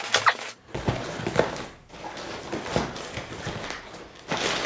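Cardboard box and parcel tape being ripped open by hand, in a series of irregular tearing rips and crunches.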